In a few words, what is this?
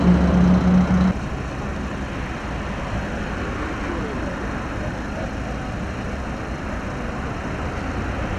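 fire truck engine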